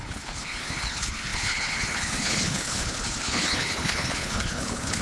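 Brushless electric motor of a Traxxas Maxx Slash RC truck on a 4S battery whining as it drives across grass, the pitch rising and falling with the throttle from about half a second in until near the end.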